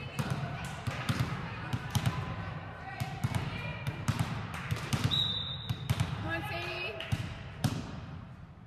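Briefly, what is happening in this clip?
Volleyball play in an echoing gym: repeated ball hits and thuds, and players calling out.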